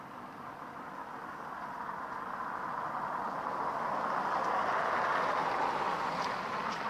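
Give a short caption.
A vehicle driving past.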